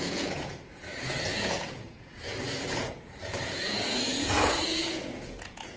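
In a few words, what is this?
RC truck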